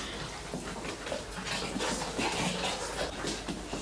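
Puppies at play, with brief dog vocalizations and scuffling on the floor.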